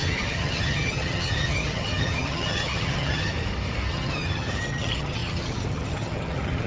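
Steady low street ambience beside a road: a continuous, even rumble picked up on a hand-held phone's microphone while walking.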